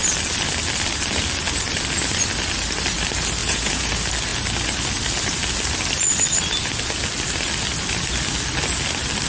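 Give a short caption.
Steady rain falling on a puddle and wet gravel, an even hiss of drops pattering on the water.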